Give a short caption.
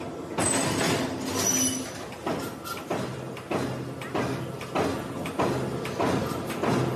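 Heavy steel plates clanking and scraping as they are dragged over one another and slid onto the bed of a hydraulic plate shear, with a few longer scraping rushes. A steady low machine hum runs underneath.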